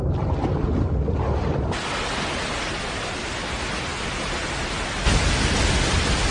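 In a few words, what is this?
waterfall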